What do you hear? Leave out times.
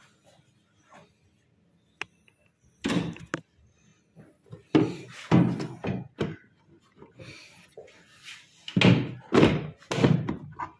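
Irregular knocks and thuds as plastic and metal washing-machine parts are handled and fitted during reassembly.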